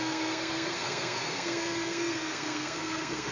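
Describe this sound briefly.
Vitamix blender motor running at high speed, puréeing spinach and grapes into a green smoothie.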